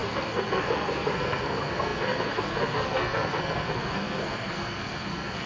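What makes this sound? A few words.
background noise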